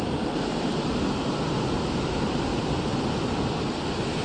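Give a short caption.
Steady rush of river water pouring over a low dam spillway.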